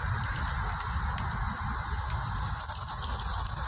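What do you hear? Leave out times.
Potatoes frying in a metal pan on a grill: a steady sizzling hiss with scattered sharp crackles.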